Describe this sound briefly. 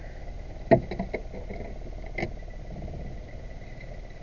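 Sharp knocks of fishing gear against a small boat's hull as a hand-hauled line with a plastic-bottle float is brought aboard.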